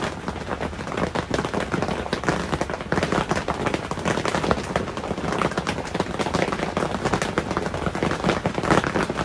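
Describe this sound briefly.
Steady rain falling on a clear tent, heard from inside as a dense, even crackle of countless small drop hits.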